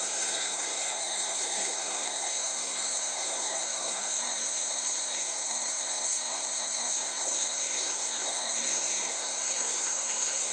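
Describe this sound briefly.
Small electric hydraulic pump of a 1/14-scale RC MAN tipper truck whining steadily as it drives the ram that raises the tipper body to dump its load of soil.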